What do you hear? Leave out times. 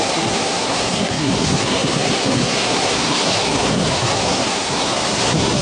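Choppy, wind-driven lake waves breaking on a rocky shore, a steady wash, with wind buffeting the microphone in irregular gusts.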